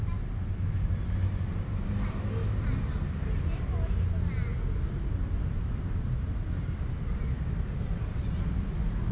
北屯公園, Beitun Dist., Taichung City - Walking in the Park
Walking in the Park, traffic sound, Childrens play area, Binaural recordings, Sony PCM D100+ Soundman OKM II
1 November 2017, ~18:00